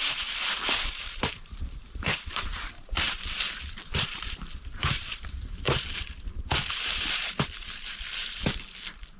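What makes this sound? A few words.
chopping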